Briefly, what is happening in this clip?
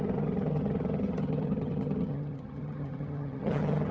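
Cummins N14 diesel of an International truck running under load, heard from inside the cab.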